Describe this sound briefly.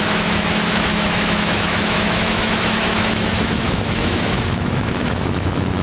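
Quadcopter's motors and propellers running with a steady whine, picked up by the camera on the drone itself.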